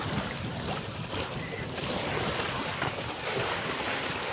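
Sea water rushing along a sailing yacht's hull, with wind buffeting the microphone. A short sharp splash comes about three seconds in.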